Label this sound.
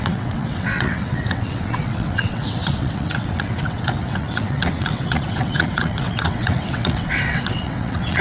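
crow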